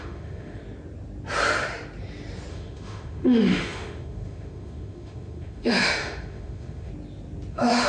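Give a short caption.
A woman breathing hard through weighted lunges.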